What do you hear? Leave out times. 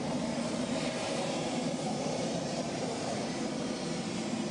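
Recorded rushing water playing loudly over the exhibit's speakers: a steady, even roar with no breaks.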